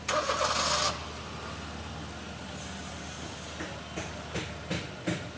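A motor vehicle's engine running with a steady low hum, with a brief loud rush about a third of a second in. From about four seconds in come short, evenly spaced knocks, about three a second and growing louder.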